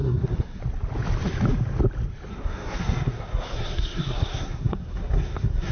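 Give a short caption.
Wind buffeting the microphone in gusts over shallow water lapping and splashing.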